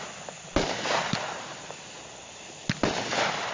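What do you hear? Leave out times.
A Brothers Pyrotechnics 'Luck O' the Irish' 12-shot multi-shot aerial fireworks cake firing.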